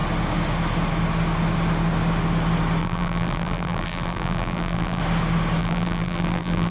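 Rear-mounted diesel engine of a 1998 Blue Bird TC2000 school bus idling steadily, heard from inside the passenger cabin as a constant low hum.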